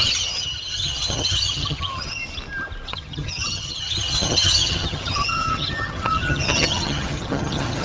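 Small birds chirping and twittering on and off over a low, steady background rumble.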